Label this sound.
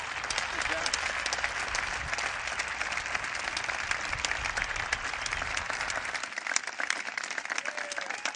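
applause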